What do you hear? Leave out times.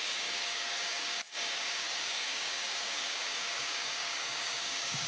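Vacuum dust extraction running steadily through the pocket-hole jig's hose attachment, a continuous hiss with a steady hum.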